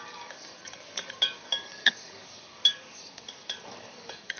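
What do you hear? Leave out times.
Kitchen knife clinking against a small white bowl while soaked almonds are chopped by hand.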